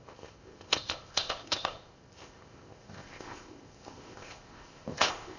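Scattered sharp clicks and crunches in a quiet, small-sounding space: a quick run of about five clicks a second in, then one louder crunch near the end.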